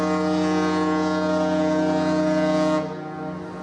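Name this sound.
ship horn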